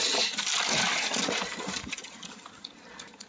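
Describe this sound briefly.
Rustling and crunching of snow and a branch being handled, with a few sharp clicks.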